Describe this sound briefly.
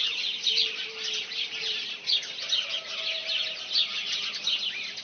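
Many small birds chirping rapidly and continuously in a dense chorus.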